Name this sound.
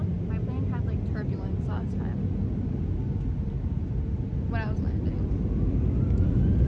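airplane cabin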